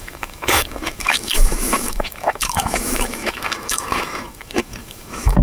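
Biting and chewing watermelon: faint, irregular crunches and smacks, with a brief louder low thud near the end.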